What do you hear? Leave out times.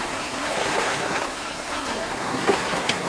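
Ocean waves washing against a rocky shore.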